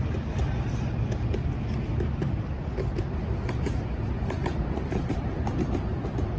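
Steady low outdoor rumble with scattered small clicks, more of them in the second half.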